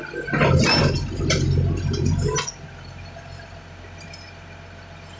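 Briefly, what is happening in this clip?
Heavy equipment running hard with knocks of metal.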